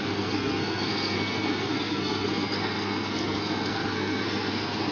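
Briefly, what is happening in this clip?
Heavy vehicle engine running steadily.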